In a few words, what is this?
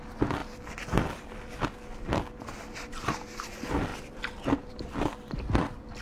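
ice chewing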